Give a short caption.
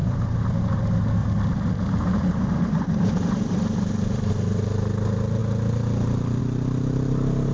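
Honda CB500X's parallel-twin engine heard through a Scorpion RED Power slip-on exhaust on the move. The exhaust note climbs in pitch through several accelerations, each ending in a sudden drop at a gear change.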